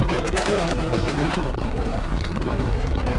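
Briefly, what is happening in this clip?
A motorcycle riding at road speed: loud, steady wind noise on the microphone over the running engine.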